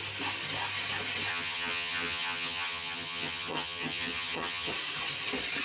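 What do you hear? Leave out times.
Grated raw papaya halwa sizzling in a non-stick kadhai as its added sugar melts into syrup, stirred with a wooden spatula.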